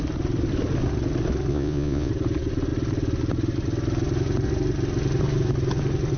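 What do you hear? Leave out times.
Small ATV engine running steadily at trail-riding speed, heard from on board.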